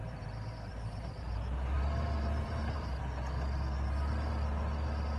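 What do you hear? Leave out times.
Wheeled excavator's diesel engine running while it digs soil.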